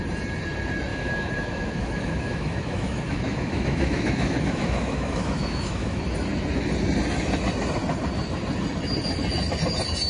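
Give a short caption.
Freight cars of a long mixed manifest train rolling past: a steady rumble and clatter of steel wheels on rail, with high, wavering wheel squeal from the cars.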